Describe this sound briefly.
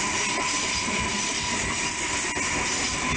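Electric suburban train pulling out of the platform and running past close by.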